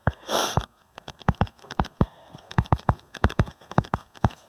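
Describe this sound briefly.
Handling noise from a phone being moved around.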